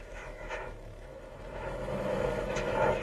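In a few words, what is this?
garbage truck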